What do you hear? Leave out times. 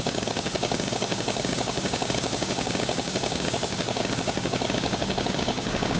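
A formation of military helicopters flying over, with a loud, steady rush of engine and rotor noise.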